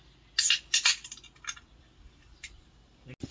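Aluminium can of carbonated energy drink being opened by its pull tab: two sharp cracks with a hiss of escaping gas, about half a second in and under half a second apart.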